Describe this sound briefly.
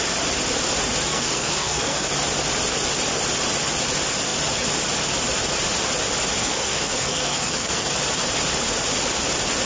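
Small landscaped waterfall, two thin streams splashing over rocks into a shallow pool, making a steady, high hiss of falling water.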